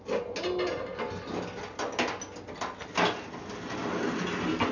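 Handling noise at a wood stove: a few sharp knocks with rustling in between, as the wooden trim strips on the stove top are handled. The loudest knock comes about three seconds in.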